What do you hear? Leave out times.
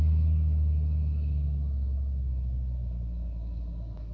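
Heavy trucks' diesel engines on a hill road.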